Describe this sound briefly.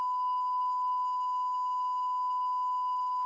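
Steady 1 kHz sine test tone, the reference tone played with broadcast colour bars, holding one unchanging high-pitched note.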